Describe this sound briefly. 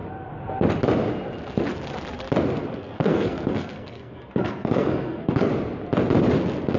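Aerial fireworks bursting overhead in a continuous, irregular barrage.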